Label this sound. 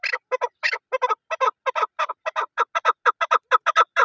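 partridge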